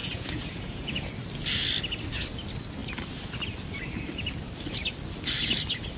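Red-billed oxpeckers calling: many short, high chirps scattered throughout, with two brief hissing calls, one about one and a half seconds in and one near the end.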